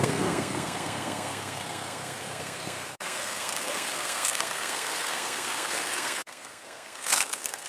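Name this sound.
motorcycle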